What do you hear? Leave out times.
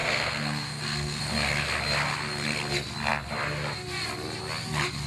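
Radio-controlled helicopter in flight, its engine and rotor blades running hard with a steady high whine. The sound sweeps up and down in pitch again and again as it swoops and passes during aerobatic manoeuvres.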